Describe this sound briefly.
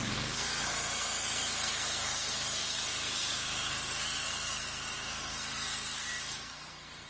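Power saw cutting wood in two long runs.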